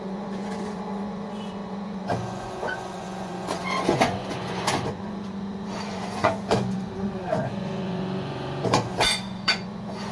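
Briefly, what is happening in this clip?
Fly ash brick machine's electric motor and hydraulic pump running with a steady hum.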